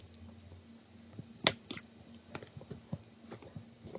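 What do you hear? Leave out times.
Fork mashing boiled potatoes in a stainless steel bowl: irregular clinks and scrapes of the tines against the metal, with soft squashing of the potato.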